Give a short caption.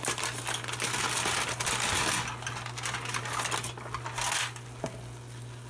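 Aluminium foil crinkling and rustling as it is lifted off a baking sheet and folded to tip chopped cooked chicken into a pan.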